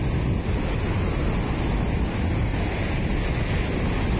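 Wind buffeting the microphone in a steady low rumble, over the continuous wash of sea surf.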